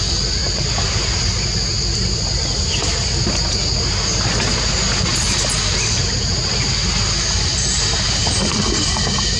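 Steady, high-pitched drone of forest insects, holding two constant pitches, with a few faint clicks and rustles now and then.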